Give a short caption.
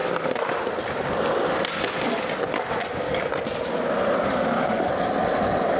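Skateboard wheels rolling on a smooth concrete floor, broken by the pops, grinds and landing slaps of tricks on a concrete ledge.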